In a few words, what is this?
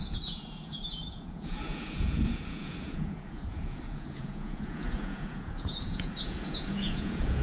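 bird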